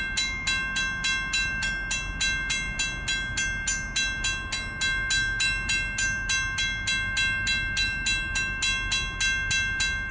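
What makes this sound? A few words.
crossing bell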